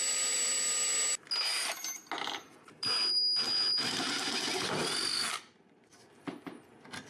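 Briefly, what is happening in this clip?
Electric drill with a large spiral bit boring a hole through a dark bolster block held in a bench vise.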